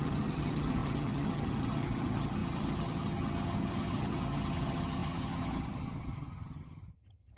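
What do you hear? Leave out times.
Woodland Mills HM130Max bandsaw mill's gas engine running steadily while its band blade cuts through a spruce log.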